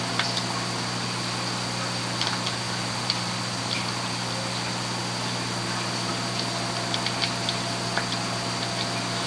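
Steady low electrical hum with an even hiss, broken by a few faint, brief clicks scattered through.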